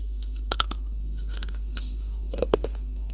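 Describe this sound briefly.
Close-miked biting and chewing of a hard, white, chalk-like block: many short sharp crunches and snaps.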